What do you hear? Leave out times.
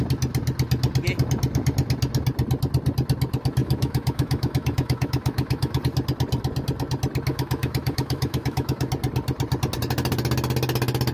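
Outrigger boat's engine running close by.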